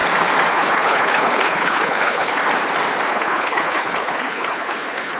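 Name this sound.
applause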